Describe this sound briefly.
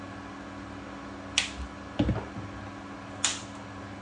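Steady electrical hum of an induction hob running under a stainless steel pot.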